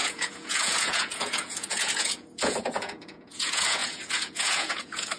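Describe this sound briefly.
Parchment paper crinkling and rustling in irregular crackly bursts as it is handled and spread over a metal sheet pan.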